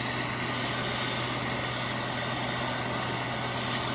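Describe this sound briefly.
Case IH 2366 combine harvester's diesel engine and threshing machinery running steadily while harvesting soybeans, a constant low hum over an even mechanical whir.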